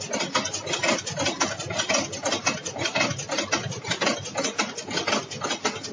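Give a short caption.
Automatic side anchor chain making machine running: its belt-driven flywheel and cam-worked forming tools make a rapid, steady metallic clatter.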